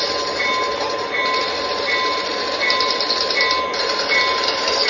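O gauge model trains running on FasTrack three-rail track: a steady motor hum and wheel rumble with fine clicking, and a short high tone repeating about every 0.8 seconds.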